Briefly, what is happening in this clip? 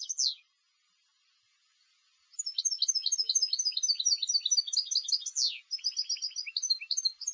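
A contest-trained European goldfinch singing: bursts of rapid, high twittering trills with dense buzzy stretches, in three phrases separated by short pauses.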